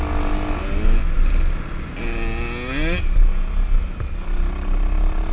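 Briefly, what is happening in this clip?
A 125cc pit bike's single-cylinder four-stroke engine running under way.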